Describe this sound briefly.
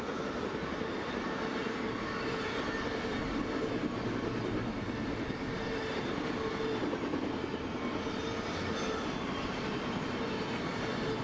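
Intermodal freight train's double-stack well cars and trailer cars rolling past, a steady rumble of wheels on rail with a steady ringing tone running through it.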